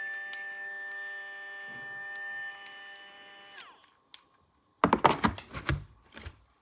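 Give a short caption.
Small plastic toy kitchen pieces being handled and set down, giving many sharp separate clicks and clacks.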